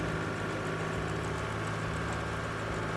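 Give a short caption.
Tractor engine running steadily at a constant low pitch.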